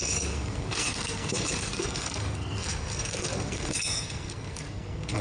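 Plastic packaging rustling and crinkling in several bursts as a hand rummages in a cardboard box, with light metallic clinks as a stainless steel espresso filter basket is taken out.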